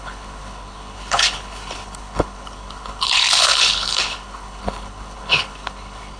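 A person biting into and chewing a crunchy open sandwich topped with cucumber slices, giving a few short crisp crunches. The loudest lasts about a second, around the middle.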